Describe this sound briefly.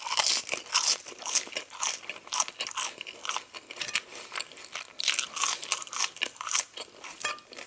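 Close-miked chewing of ketchup-dipped Burger King french fries: a steady run of crisp crunches and mouth clicks.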